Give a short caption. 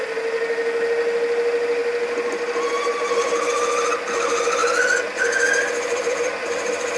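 A machine-tool spindle motor spins up.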